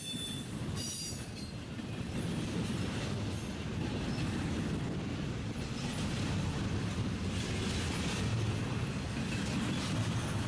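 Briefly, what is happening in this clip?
Norfolk Southern double-stack intermodal freight cars rolling past, a loud steady rumble of steel wheels on rail.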